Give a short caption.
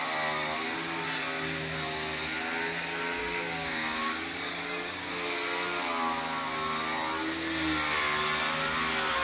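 Corded electric angle grinder with a sanding disc working over wooden boards; its motor whine wavers up and down in pitch as it is pressed into the wood and eased off.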